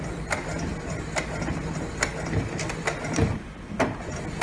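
Brother computerized sewing machine stitching slowly for a back tack at the end of a seam: a low motor hum with a sharp needle click roughly once a second.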